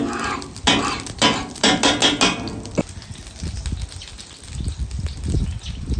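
A metal spatula scrapes and clacks against a flat-top griddle about six times in the first two and a half seconds, over a breaded pork cutlet shallow-frying in oil. After that only the quieter sizzle of the frying oil remains.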